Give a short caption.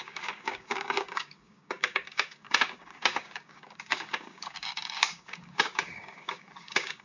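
Packaging being handled and unwrapped by hand.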